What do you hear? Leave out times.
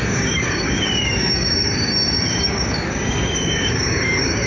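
Passenger train pulling out of a station and moving away, a steady rumble from the train with its wheels squealing in short, high, thin tones that come and go.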